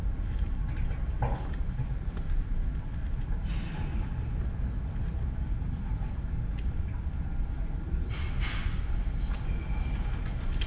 Berlin Bürknerstr., backyard window - the end of a tree
Berlin, Bürknerstr.9, my backyard. Workers cutting down a tree. Final cut. It was no a good-looking one, but has been part of my daily view, a place for birds etc., listened many autumns to its falling leaves. Gone, causes me sort of pain. Start of a renovation process. This ol' messy backyard goes antiseptic...
(Sony PCM D50, Primo EM172)